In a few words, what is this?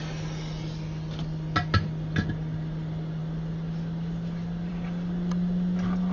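hot air station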